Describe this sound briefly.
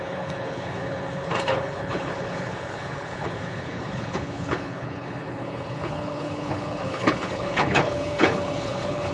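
Hyundai hydraulic excavator working: its diesel engine runs steadily under a held whine.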